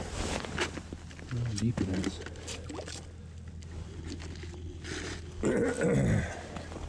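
Boots crunching on snow-covered lake ice as someone walks, mixed with brief indistinct voices. The loudest voice comes about five and a half seconds in.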